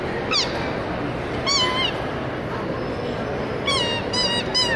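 A series of short, high-pitched meow-like calls: a single falling one about half a second in, another near two seconds, then four quick ones close together from about four seconds on, over steady background noise.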